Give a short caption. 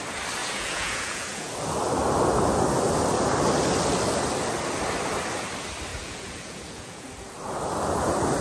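Sea waves breaking and washing up a pebble beach.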